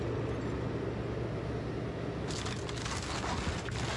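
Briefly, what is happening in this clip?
Takeuchi TB2150 excavator's engine running steadily under load while its bucket and thumb tear into and crush a wooden house. There are repeated spells of wood cracking and splintering and debris crunching and falling.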